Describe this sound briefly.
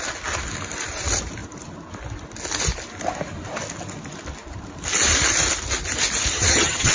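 Unpacking binoculars by hand: cardboard box, soft carry case and wrappings rustling, with scattered light knocks and clicks.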